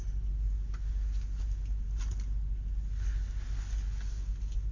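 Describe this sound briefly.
A steady low rumble throughout.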